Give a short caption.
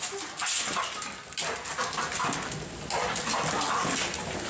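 German shepherd detection dog whining softly as it pulls on its leash to work the scent boxes, with scattered clicks and scuffs.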